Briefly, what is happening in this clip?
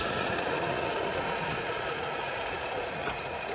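OO gauge model train running past on its track: the wheels and motor make a mechanical running noise with steady tones and clicks.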